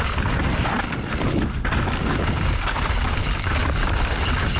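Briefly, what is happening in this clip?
Wind rushing loudly over the helmet or chest camera's microphone as an enduro mountain bike descends a rough dirt trail at speed. Tyres crunch over dirt and stones, and the bike knocks and rattles steadily over the rocks.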